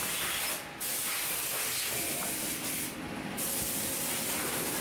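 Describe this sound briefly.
Servo-fed coil cut-to-length machine with a pneumatic cutter running, with a steady hiss and clatter of machinery as the sheet is fed through.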